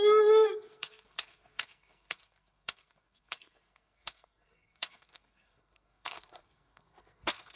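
A brief shout, then a string of sharp hard clacks as a small plastic remote-control car is kicked and knocked about on paving stones, the hits coming further and further apart.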